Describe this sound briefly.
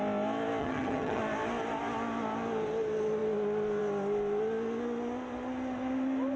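Rally cars at full throttle on a loose gravel stage: engines rise and fall in pitch through gear changes and lifts, with tyres scrabbling on the gravel.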